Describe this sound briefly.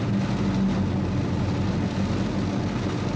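Hurricane rain falling as a steady wash of noise.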